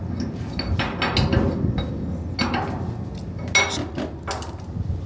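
Metal clinks and knocks as the cap of a ballast tank's sounding pipe is worked open, several separate sharp strikes with a short metallic ring, the loudest clang about two-thirds of the way in.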